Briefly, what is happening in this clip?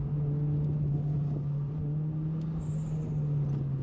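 Turbocharged 3S-GTE four-cylinder engine of a 1993 Toyota MR2 MKII heard from inside the cabin.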